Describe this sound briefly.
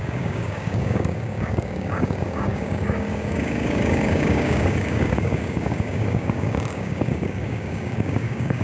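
Road traffic and motor engines heard while riding along a busy road, with wind rushing over the microphone.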